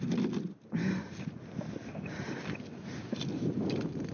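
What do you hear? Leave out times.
Wind rumbling on the microphone, with scattered light knocks, clicks and scuffs as ornaments and cardboard are handled on concrete.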